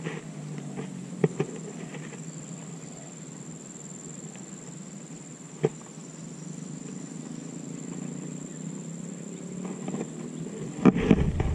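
Steady high-pitched insect drone with a few faint clicks; about ten and a half seconds in, footsteps crunching on loose gravel and stones start and continue.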